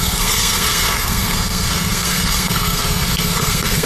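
A spoon stirring food in a metal pan over a wood fire: a few sharp, scattered clicks, the loudest a little under four seconds in, over a steady low rumble.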